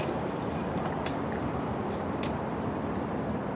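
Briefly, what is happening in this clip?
Steady outdoor city background noise, a low hum of distant traffic, with a few scattered sharp clicks and taps.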